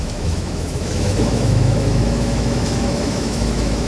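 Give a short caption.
Cabin noise inside a Hong Kong public light bus on the move: a steady engine and road rumble with frequent rattles and knocks from the body and fittings.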